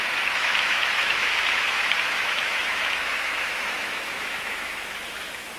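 Audience applauding, a dense patter of clapping that dies away gradually over the last few seconds.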